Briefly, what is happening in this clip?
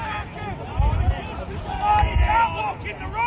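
Men shouting during a rugby league match: unclear calls and appeals from the players.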